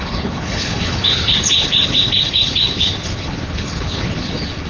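Bird chirping: a quick run of about nine short high notes a little after half a second in, with a few single chirps around it over a low steady background hum.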